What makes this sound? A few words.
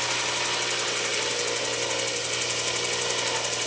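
disc sander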